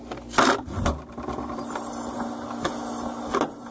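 Knocks and plastic rustling as the phone is set down among bagged frozen food, with a heavier thump about a second in as the freezer door shuts. Then a steady low hum inside the closed freezer, broken by a couple of sharp clicks near the end.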